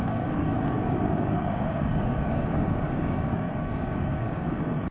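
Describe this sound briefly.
Steady low rumble of outdoor background noise picked up by the nest camera's microphone, cut by four brief silent dropouts in the signal.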